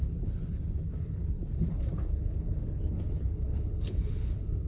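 Low, steady rumble of a car's engine and tyres heard from inside the cabin while driving slowly, with a faint click about two seconds in and another about four seconds in.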